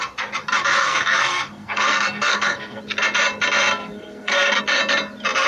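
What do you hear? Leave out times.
Two CNC engraving machines engraving black granite at once, their heads working the stone in a dense run of rapid ticks.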